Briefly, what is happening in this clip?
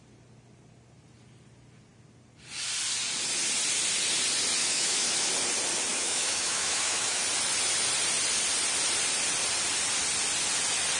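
Abrasive sandblasting nozzle: a steady, quieter hiss of air with a low hum, a brief drop.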